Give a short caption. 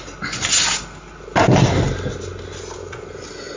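Craft tools and paper being handled on a cutting mat: a paper trimmer is set down and sheets of paper are moved, giving a string of separate knocks, clatters and rustles.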